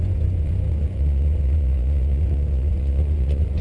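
Volkswagen GTI rally car's engine idling at the stage start, a steady low rumble heard from inside the cabin. A voice begins just before the end.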